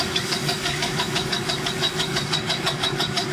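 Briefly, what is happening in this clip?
Borghi brush tufting machine at work, its tufting head driving filament tufts into the holes of a round floor-scrubber brush plate in a fast, even rhythm of strokes over a steady machine hum.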